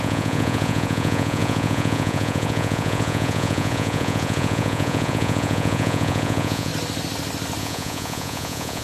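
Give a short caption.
Large engine-driven circular sawmill blade ripping a log into slabs: a steady mechanical drone under a loud sawing hiss.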